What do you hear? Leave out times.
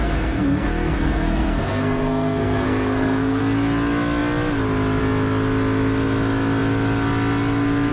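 A 1964 Chevelle drag car's engine heard from inside the cabin: a low, steady rumble while staged.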